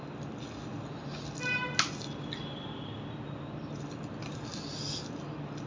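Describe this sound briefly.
A hand squishes and mixes rice with soft potatoes and mutton fat curry on a steel plate, over a steady low hum.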